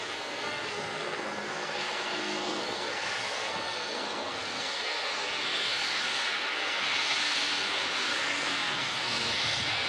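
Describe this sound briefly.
Leonardo AW139 helicopter running on the ground with its twin Pratt & Whitney PT6C turboshaft engines turning the rotors: a steady turbine whine under rotor noise.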